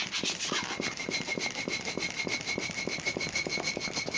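Hand balloon pump inflating a long black 160 modelling balloon, with even pump strokes about three a second. From about a second in, a thin steady whistle of air runs under the strokes.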